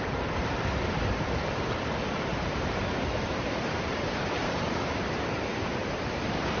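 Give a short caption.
Ocean waves breaking on a beach.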